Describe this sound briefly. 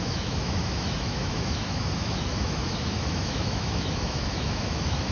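River waterfall: water falling and rushing in a constant, deep, steady noise.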